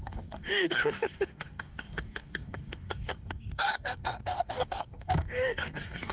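A person laughing breathlessly in quick, panting pulses, broken by short voiced bursts of laughter.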